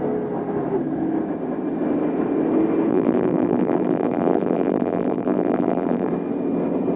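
Steady engine drone with a noisy rumble, with a faint tone that sinks slightly about half a second in, as of a truck engine running while it climbs loading ramps.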